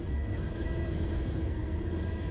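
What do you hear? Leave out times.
Freight train of loaded flatcars passing quickly, steel wheels on rail giving a loud, steady rumble.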